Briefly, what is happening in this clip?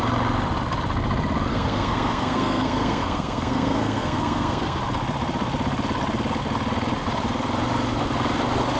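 Husqvarna dirt bike engine running under way, its pitch rising and falling with the throttle and gear changes, over a steady rough low rumble.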